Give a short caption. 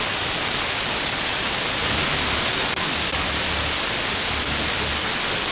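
Shortwave receiver audio on a 17.830 MHz broadcast swamped by a loud, steady rushing hiss with an irregular low throb underneath, setting in suddenly. It is interference from powerline networking adapters passing data, and it drowns out the broadcast.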